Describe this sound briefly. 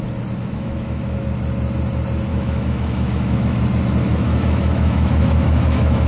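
Inland cargo barge's diesel engine running with a low, even pulse, growing louder as the stern and engine room pass close beneath.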